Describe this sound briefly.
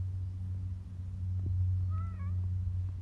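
Tabby cat purring in a low, steady rumble while being stroked.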